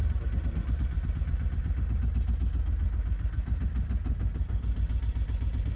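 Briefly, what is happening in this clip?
Outboard motor of a small fishing boat running steadily under way, a constant low engine drone.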